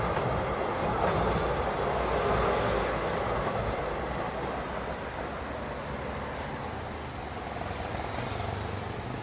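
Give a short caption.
Heavy city-centre road traffic with trams: a steady rumble of engines and tyres.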